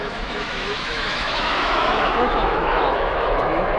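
A model jet's turbine engine running steadily, a rushing noise that grows a little louder over the first couple of seconds, with people talking faintly underneath.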